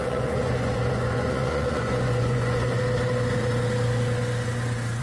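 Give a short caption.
Heavy truck engine running steadily.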